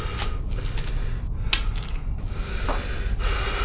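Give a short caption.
A man gulping a drink from a plastic bottle.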